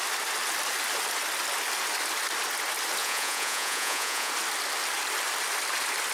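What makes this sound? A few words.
stream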